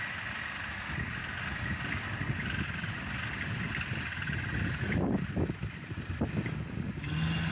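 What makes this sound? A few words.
electric winch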